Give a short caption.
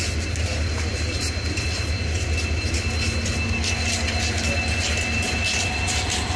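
Steady low rumble of a passenger train standing at the platform, with light scattered clicks over it.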